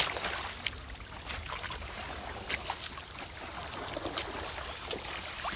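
Canoe paddles dipping and splashing irregularly in calm water as a canoe is paddled, over a steady high insect drone.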